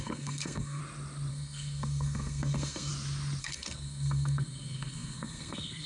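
Scattered light clicks and knocks over a steady low hum, which drops off about two-thirds of the way through.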